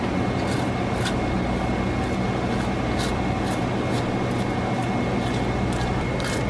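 Metal-tined uncapping comb scraping the wax cappings off a frame of capped honeycomb before honey extraction: a series of short, light scratching strokes at irregular intervals over a steady low hum.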